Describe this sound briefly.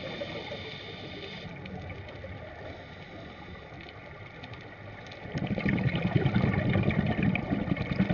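Scuba diver breathing through a regulator underwater.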